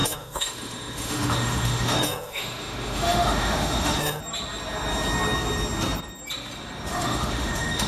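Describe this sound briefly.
Face-mask filter making machine running automatically, working in a steady cycle.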